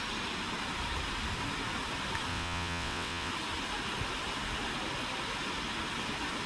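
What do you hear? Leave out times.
River water rushing steadily over rocks, an even hiss with no change in level.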